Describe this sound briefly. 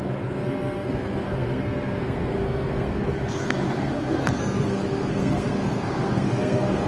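R142 subway train standing at an elevated station, its onboard equipment giving a steady two-tone low hum that grows slightly louder.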